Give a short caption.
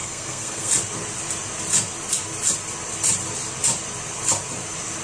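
Kitchen knife chopping green onions on a wooden cutting board.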